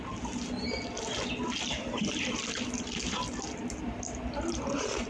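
Wet, squishy sounds of cooked rice being mashed and mixed with kadhi by hand on a metal plate, made of many small clicks and squelches, with a louder squelch about four and a half seconds in.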